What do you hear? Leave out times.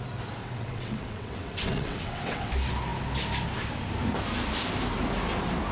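Hair-cutting scissors snipping through wet hair in a series of short sharp clicks over a low steady hum.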